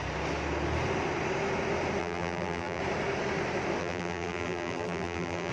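Forklift running as its hydraulic mast lifts the forks with a man standing on them: a steady mechanical drone with a constant whine over it.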